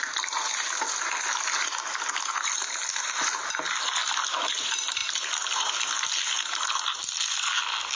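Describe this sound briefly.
Slime mixed with small foam beads being squeezed and kneaded by hand: steady wet squishing, with many small crackling clicks and pops.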